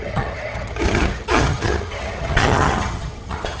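Movement and camera-handling noise: about half a dozen soft swishes and scuffs at uneven intervals as a person moves about with a handheld camera.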